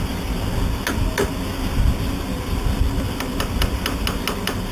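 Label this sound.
bulkhead handling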